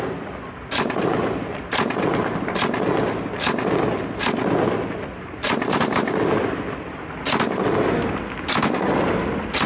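Belt-fed PK-type machine gun firing single shots and short bursts, roughly once a second, each report followed by a long echo off the surrounding buildings.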